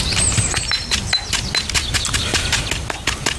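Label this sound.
birds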